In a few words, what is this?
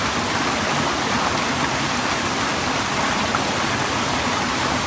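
creek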